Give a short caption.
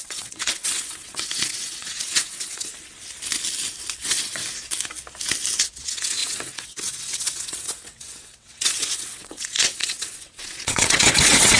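Paste-coated dry floral foam crushed and crumbled by hand: a crisp, gritty crunching and crackling.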